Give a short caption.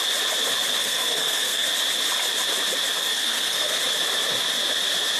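Steady outdoor ambience: an even rushing noise under a continuous high-pitched whine.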